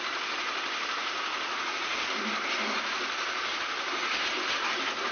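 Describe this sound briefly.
Pressure washer running steadily, its jet spraying water onto a window-type air conditioner's chassis and coil: an even, unbroken hiss over the hum of the pump.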